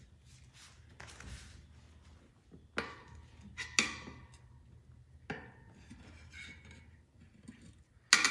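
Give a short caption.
Steel tire spoons levering a tire bead over a motorcycle's spoked front rim: scattered scrapes and metallic clicks.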